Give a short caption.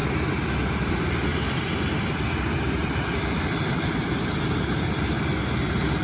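Four Wright R-1820 Cyclone nine-cylinder radial engines of a Boeing B-17G Flying Fortress running at low taxi power, a loud, steady, deep propeller drone as the bomber taxis.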